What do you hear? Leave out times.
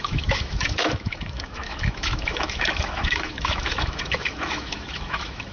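Water trickling and sloshing as a hand works in a garden pond filter box full of dirty water.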